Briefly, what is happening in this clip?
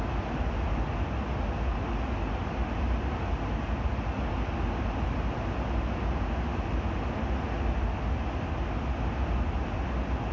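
Airliner cabin noise in flight: a steady, even rush of engine and airflow noise with a heavy low rumble.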